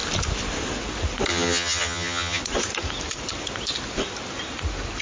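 Irregular small clicks and crackles of fingers tearing apart a charred grilled fish.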